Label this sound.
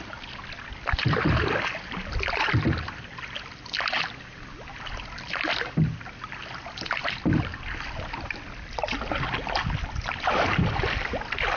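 boat paddle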